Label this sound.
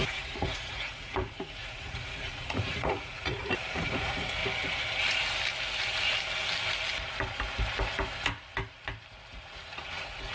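frying pan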